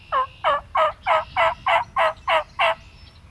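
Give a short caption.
Turkey calling.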